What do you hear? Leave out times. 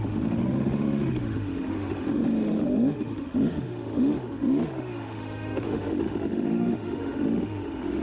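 Off-road dirt bike engine being ridden hard, its pitch repeatedly rising and falling as the throttle opens and closes. In the later part it comes in short on-off throttle blips.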